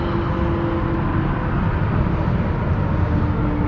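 Steady low rumble of outdoor background noise with a faint steady drone that drops slightly in pitch about three seconds in.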